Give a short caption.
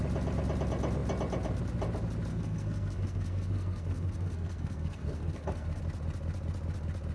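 Cold-started 318 V8 with a two-barrel carburettor idling steadily.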